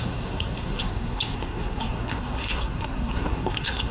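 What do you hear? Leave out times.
Close-miked chewing and biting of a sauced charcoal-grilled chicken skewer: a steady run of small mouth clicks and smacks.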